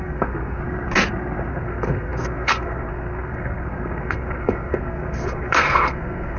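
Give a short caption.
Wooden spatula knocking and scraping against a stainless steel pot as shrimp are stirred, in irregular taps.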